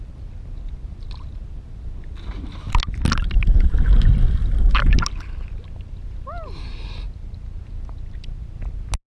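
A person jumping feet-first off a small sailboat into the sea: a sharp splash about two and a half seconds in, then a couple of seconds of rushing, bubbling water heard with the camera dipped under the surface. Water laps and washes at the surface around it.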